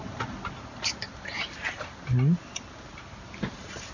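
A person's short wordless "hm?" with rising pitch a little past the middle, among faint scattered clicks and rustles.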